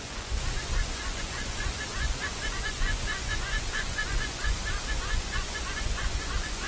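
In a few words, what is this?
sea eagle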